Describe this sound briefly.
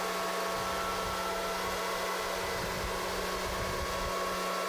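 Giant rubber-tyred girder transporter running while it carries a precast concrete box girder: a steady machine drone and whirr with a constant hum.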